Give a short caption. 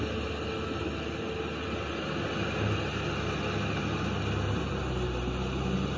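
Kubota M6040SU tractor's four-cylinder diesel engine running steadily under load while it drives a rear rotary tiller through wet paddy mud.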